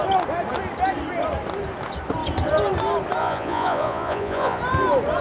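A basketball being dribbled on a hardwood court in a sparse arena, with sneakers squeaking on the floor as the players cut and defend.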